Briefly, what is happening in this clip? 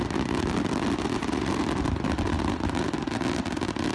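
Fireworks display: rapid, overlapping bangs and crackles of many aerial shells bursting in a dense barrage.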